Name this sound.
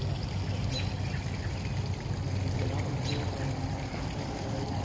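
bird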